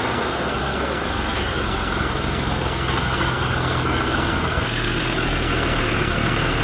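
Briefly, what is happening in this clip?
Heavy diesel machinery running at a wood-chipping site: the Fiat 140-90 tractor's engine and the chipper it drives.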